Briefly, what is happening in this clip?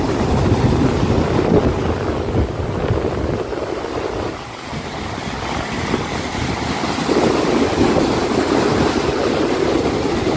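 Storm wind buffeting the microphone over heavy surf breaking on a beach.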